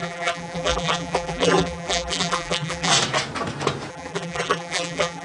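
Scissors snipping and crinkling at a stiff plastic blister pack, an irregular run of small clicks and crackles with a couple of sharper snaps. The plastic is hard to cut and the scissors are not getting through.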